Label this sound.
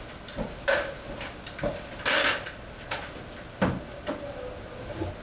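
clicks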